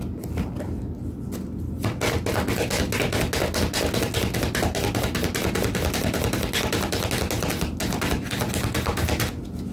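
Oracle cards being shuffled by hand: a dense run of rapid card-edge clicks starting nearly two and a half seconds in, with a brief break near the end.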